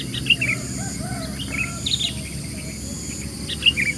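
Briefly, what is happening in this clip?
Sooty-headed bulbul (kutilang) singing in bursts of quick chirpy phrases.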